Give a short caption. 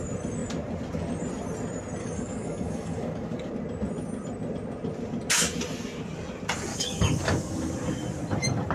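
Cabin sound of a PAZ 32054 minibus running on LPG: its V8 engine and road rumble.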